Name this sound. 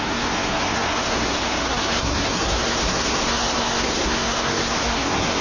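wind and rain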